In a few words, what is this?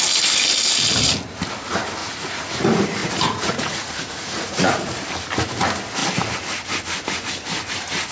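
water tap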